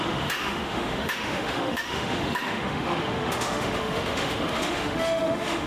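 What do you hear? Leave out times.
Busy construction-site noise on a steel segment-erection truss, with sharp metal knocks and clanks repeating throughout.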